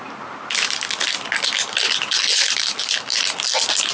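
Clear plastic wrapping crinkling and crackling as it is worked off a bottle's pump cap, starting about a second in and going on in rapid crackles.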